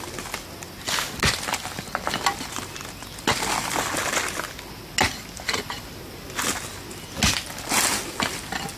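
A hand hoe's metal blade chopping into packed earth: four sharp blows about two seconds apart.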